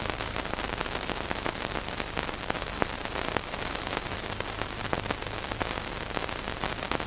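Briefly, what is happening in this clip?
Steady hiss and faint crackle of an old film soundtrack, with a low hum underneath.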